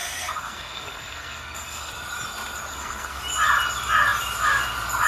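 A bird calling four times in quick succession, about two calls a second, over steady outdoor background noise with a faint low hum.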